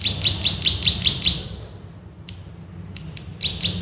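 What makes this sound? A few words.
plain prinia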